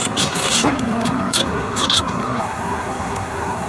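A person slurping pho rice noodles off chopsticks and chewing, in several short bursts during the first second and again around two seconds in.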